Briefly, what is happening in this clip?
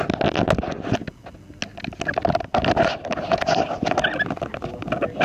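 Handling noise: rapid, irregular knocks, clicks and scrapes.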